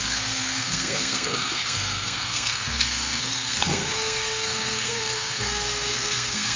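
Water running steadily from a bathroom sink tap while hands splash it onto a face.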